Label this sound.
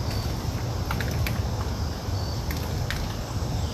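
rain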